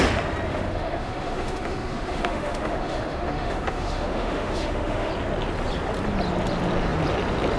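City street noise: a steady rumble of traffic with a few scattered clicks and knocks.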